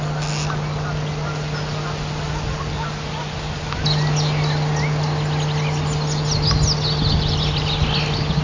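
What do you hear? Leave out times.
Lakeside ambience of birds calling and chirping over a steady low hum.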